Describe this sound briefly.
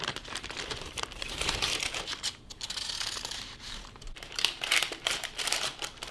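Baking paper crinkling and rustling in irregular bursts as it is lifted and rolled around a sheet of raw minced beef.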